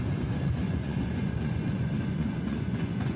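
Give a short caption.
Freight train of railway tank cars rolling past.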